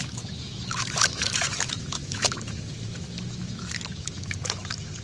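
Water sloshing as a hand swishes a small plastic toy loader through muddy water to wash it, with a few short splashes.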